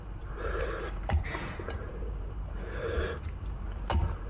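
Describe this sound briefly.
Kitchen string being cut with a knife and pulled off a roast rabbit on a plastic cutting board, with three sharp snaps as strands part and soft handling sounds between.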